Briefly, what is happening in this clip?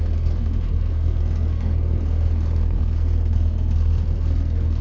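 Inside the carriage of a Class 168 Clubman diesel multiple unit on the move: a steady low drone from the underfloor diesel engine and running gear, with an even rumble over it.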